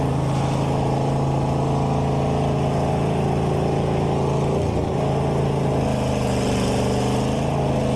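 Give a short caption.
Combine harvester's engine running loud and steady, heard from inside the cab.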